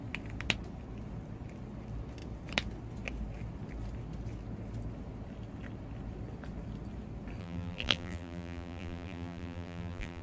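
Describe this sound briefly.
Prairie dog biting and chewing a green food pellet: irregular sharp crunches, a few much louder than the rest.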